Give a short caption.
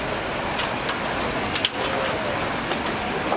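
Steady rushing noise of fast-flowing floodwater, with a few short clicks and knocks scattered through it.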